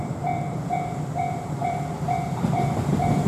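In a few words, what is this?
freight train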